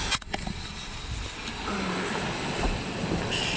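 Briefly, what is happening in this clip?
Outboard-powered fishing boat under way, its engine, wake and wind making a steady rushing noise.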